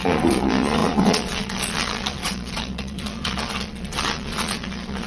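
Plastic crisp packet crinkling as it is handled and rummaged in, with a dense run of crackles about half a second to a second in, then lighter crinkles.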